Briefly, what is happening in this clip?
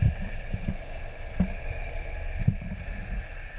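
Underwater sound through a waterproof camera housing: muffled water noise with a steady hum and occasional dull knocks.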